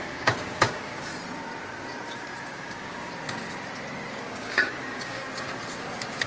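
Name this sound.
cleaver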